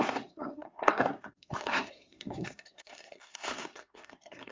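Packaging crinkling and rustling in irregular short bursts as the accessories are taken out of a box.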